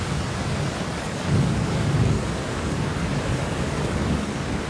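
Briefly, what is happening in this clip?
Steady heavy rain with repeated low rolls of thunder.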